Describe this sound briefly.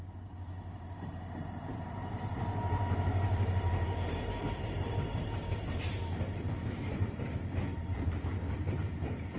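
Locomotive-hauled Indian Railways express train passing at speed.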